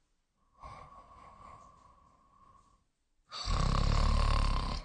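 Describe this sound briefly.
A person snoring in a slow rhythm.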